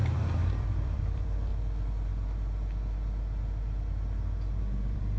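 Cat 385C excavator's C18 diesel engine running, heard from inside the cab as a steady low drone that deepens about half a second in.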